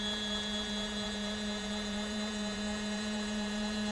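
Stepper motor driving a small linear stage at a steady 40 inches a minute rapid, giving an even, steady hum with a single pitch.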